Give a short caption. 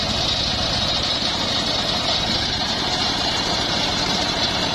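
Homemade engine-driven circular sawmill running steadily, its large blade sawing through old mahogany logs.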